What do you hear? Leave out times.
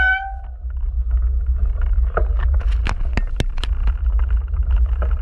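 Wind rumbling on the microphone over the tyre noise of a mountain bike rolling on cracked, broken pavement.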